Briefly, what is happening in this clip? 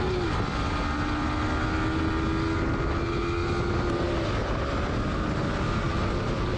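Yamaha R15's single-cylinder engine accelerating hard through the gears. Its pitch climbs and drops back at each upshift, over wind rushing past the microphone.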